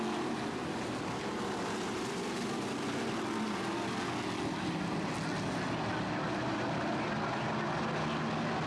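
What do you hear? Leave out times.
A pack of street stock race cars running flat out on a dirt oval. Their engines blend into one continuous loud roar, with pitches that rise and fall as the cars accelerate and lift through the turns.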